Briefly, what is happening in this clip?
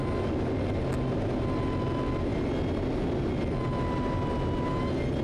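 Turboprop engine and propeller of a KT-1B trainer aircraft, heard as a loud steady drone inside the cockpit in formation flight.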